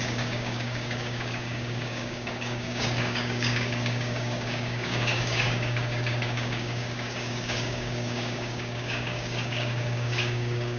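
Access Master 1/2 hp garage door opener running steadily as it lowers a sectional garage door. There is a constant motor hum under a dense rattle of the door travelling down its tracks.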